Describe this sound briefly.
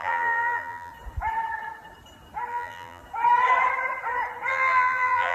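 Hunting dogs baying in a series of drawn-out calls, some overlapping, as they run a hare.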